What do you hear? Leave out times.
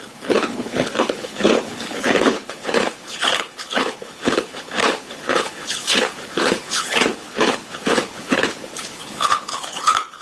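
Clear ice cubes bitten and chewed close to a clip-on microphone: a continuous run of sharp cracks and crunches as the ice breaks between the teeth.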